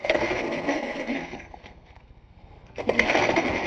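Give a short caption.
Single-cylinder four-stroke Briggs & Stratton 3.5 hp lawnmower engine being pull-started: two pulls on the recoil starter.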